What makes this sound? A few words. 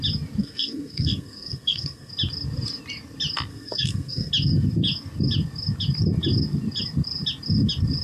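animal chirp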